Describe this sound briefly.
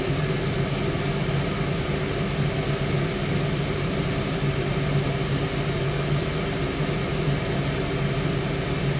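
Tower air fryer oven running: a steady fan whir over a low hum.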